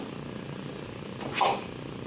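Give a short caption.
Beagle-basset puppy making a handful of short snuffles and scuffles while rolling over on the floor after a food lure.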